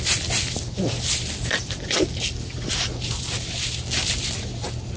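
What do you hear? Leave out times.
Dry pine straw and dead leaves crackling and rustling under a small Maltese dog as she rolls and wriggles on her back.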